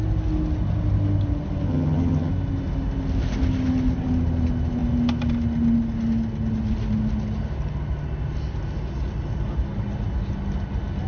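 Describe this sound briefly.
Cabin sound of a Boeing 737-800's CFM56 jet engines.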